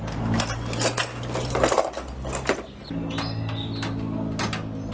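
Metal hand tools clanking and rattling together as they are rummaged through in a plastic toolbox, followed by a few scattered metallic clicks.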